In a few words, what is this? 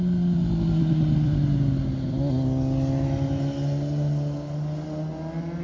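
motorcycle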